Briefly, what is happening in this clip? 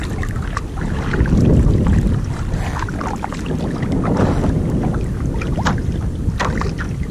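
Water lapping and splashing against the hull of a small boat, with many short sharp splashes, under a steady low rumble of wind on the microphone.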